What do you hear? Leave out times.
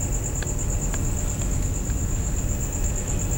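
Crickets chirring in one continuous high trill over a faint low rumble.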